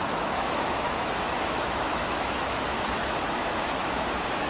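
Shallow hot spring fizzing and bubbling steadily as gas escapes through the water, a constant even sizzling hiss.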